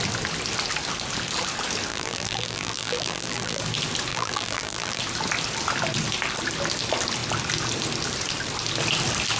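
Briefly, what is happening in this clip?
Light rain falling onto creek water: a steady patter of many small scattered drops.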